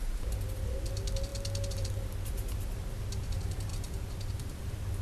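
A paintbrush working watercolour paint, its bristles scratching in several short runs of quick, light ticks.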